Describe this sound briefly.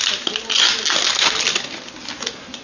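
Foil wrapper of a trading-card pack crinkling and tearing as it is ripped open by hand.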